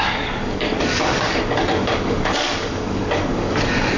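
Screwdriver working the rear thumbscrews of a Cooler Master Elite 110 mini-ITX case, its thin sheet-metal panel giving irregular metallic clicks and scrapes.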